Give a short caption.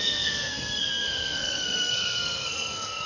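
Twin Klimov RD-33 turbofans of a MiG-29UB two-seat fighter running at taxi idle with a steady high whine over a rushing roar.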